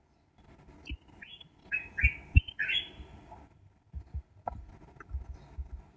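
A bird chirping: a quick series of about six short chirps, each dropping in pitch, between about a half and three and a half seconds in. Soft low knocks and clicks sound around them.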